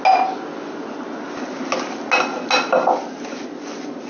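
A steel spoon clinks against a glass mixing bowl while stirring a thick, crumbly idli batter. One loud, ringing clink comes about a quarter second in, then a quick run of about five clinks between two and three seconds in.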